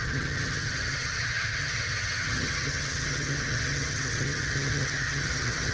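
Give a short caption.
Steady rush of freefall wind over a helmet-mounted camera, loud and unbroken.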